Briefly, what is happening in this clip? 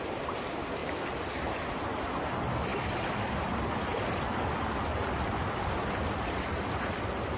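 Swift river current rushing steadily.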